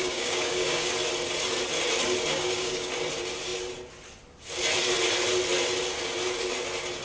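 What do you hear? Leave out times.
Delta bandsaw's wheels and blade spun by hand, whirring with a steady hum as they coast.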